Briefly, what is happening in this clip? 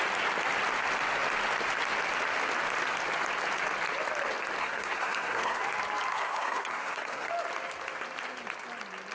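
Concert audience applauding, rising at once to a full, steady applause with scattered shouts of voices.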